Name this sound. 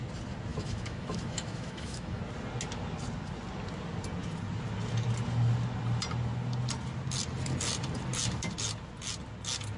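ratchet wrench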